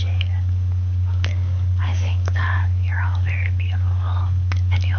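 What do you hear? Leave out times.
A woman whispering soft, breathy words close to the microphone, with a steady low hum underneath.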